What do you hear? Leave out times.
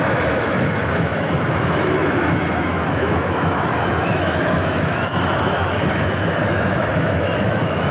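Large football-stadium crowd making steady, dense noise throughout, with faint wavering chanting from the stands.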